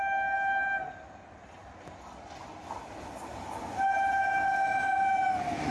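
Locomotive horn of a Rajdhani Express train, a steady chord held until about a second in. The oncoming train's noise then grows, and a second long horn blast comes about four seconds in, its pitch dropping as the locomotive passes. The loud, steady noise of the coaches going by at speed follows.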